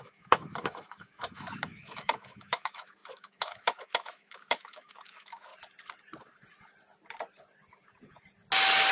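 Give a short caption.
Light, irregular knocks and clicks of a wooden handle blank being clamped and worked by hand.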